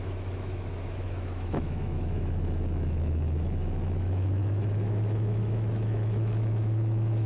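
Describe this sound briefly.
Caterpillar Challenger MT875 tracked tractor's diesel engine running under load as it pulls a scraper, heard from inside the cab as a steady deep drone.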